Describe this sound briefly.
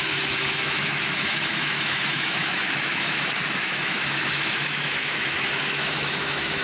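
1989 Sea Ray bow rider's carbureted inboard engine running with the engine hatch open.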